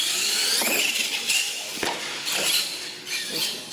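Radio-controlled monster truck driving on a concrete floor: a high motor and gear whine rising and falling in pitch as the throttle is worked, with a few sharp clicks.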